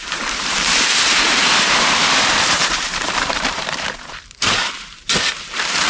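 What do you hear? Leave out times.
Bags of concrete mix being emptied into a footing hole.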